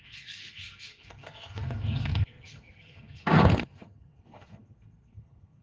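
Hagoromo (frilled) budgerigars chattering and chirping busily for about two and a half seconds. About three seconds in comes one short, loud rustling burst.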